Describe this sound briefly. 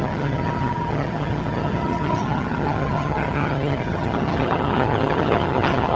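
A steady rumbling noise like a vehicle in motion.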